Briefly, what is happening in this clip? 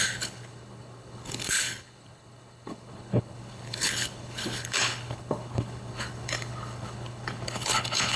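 Hand-prepared chilies, shallots and garlic dropped into a plastic mini-chopper bowl, with knife work on a plate: a scatter of sharp clicks and clatters.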